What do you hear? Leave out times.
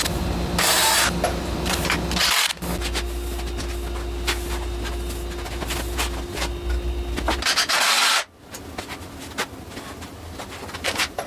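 Cordless DeWalt 20V drill/driver running in about eight short bursts, driving screws into wooden framing boards, over a steady low hum. The background changes abruptly a few times.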